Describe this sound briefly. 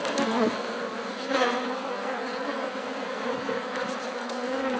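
Honeybee swarm buzzing steadily, with single bees flying close past the microphone in wavering tones. A few brief knocks stand out above the hum.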